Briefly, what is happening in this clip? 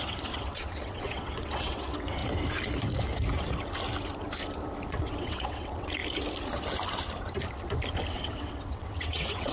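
Kayak paddle strokes in creek water: irregular splashing and dripping.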